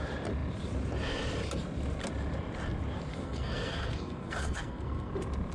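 Steady wind rumble on the microphone, with scattered light knocks and scrapes.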